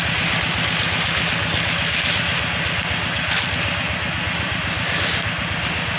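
Steady outdoor background hiss with a low hum underneath and a short high-pitched chirp repeating about once a second.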